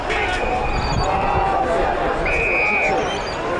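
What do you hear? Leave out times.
Players and spectators calling out at a football ground.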